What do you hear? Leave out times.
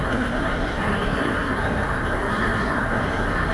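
Steady road and engine noise inside a car cruising at highway speed.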